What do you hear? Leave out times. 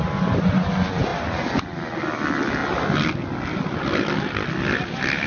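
A pack of racing quad bikes (ATVs) running around a dirt oval, their engines revving up and down as they accelerate and back off for the turns.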